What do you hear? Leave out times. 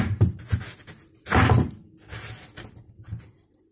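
Watermelon being broken into slices by hand and handled on a wooden table.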